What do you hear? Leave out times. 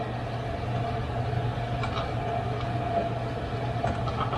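Hands seating a plastic-tanked car radiator and its surround into their tongue-and-groove mounts.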